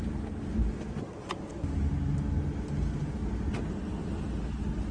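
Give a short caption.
A sportfishing boat's engines running steadily underway, a low drone mixed with the rush of hull and wake.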